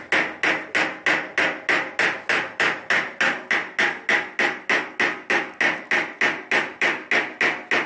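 Hand tool striking a curved sheet-metal dome panel in an even rhythm, about three metallic strikes a second with a short ring after each, stopping abruptly near the end.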